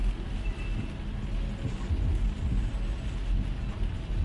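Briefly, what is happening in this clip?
Heavy rain falling on a moving car, over a steady low rumble of the car travelling on a wet road.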